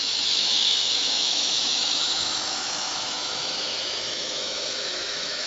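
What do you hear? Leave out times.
Märklin Z-scale model train, two BR 218 diesel locomotive models in double traction hauling coaches, running on the track: a faint high whirring hiss of small motors and wheels on rails that slowly fades.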